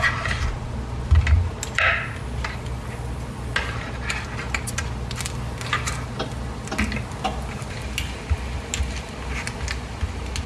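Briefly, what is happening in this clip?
Dishes and utensils clinking and tapping irregularly.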